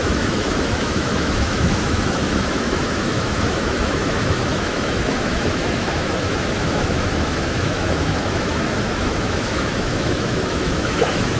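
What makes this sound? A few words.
stream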